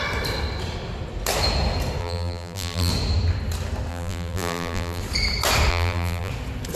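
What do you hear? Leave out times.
Badminton play in a large sports hall: a steady run of sharp racket strikes on the shuttlecock, mixed with short high squeaks of court shoes on the floor.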